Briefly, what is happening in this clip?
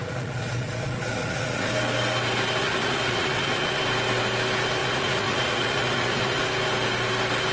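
Metal lathe running with a brass valve body spinning in the chuck: a steady low hum.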